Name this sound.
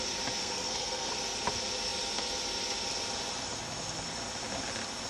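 hiss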